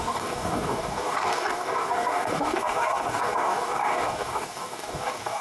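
Water splashing and sloshing, busiest from about one and a half to four and a half seconds in, over a steady faint hum.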